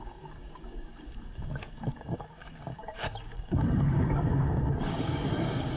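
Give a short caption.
Scuba diver breathing through an Atomic regulator underwater: a short hiss on each inhale.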